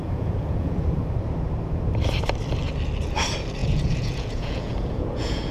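Steady low rumble of traffic on the bridge overhead, with a few short scuffing noises about two, three and a half and five and a half seconds in.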